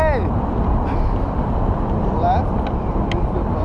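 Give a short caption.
Steady, loud wind rushing over the microphone, with faint, muffled voices under it that cannot be made out.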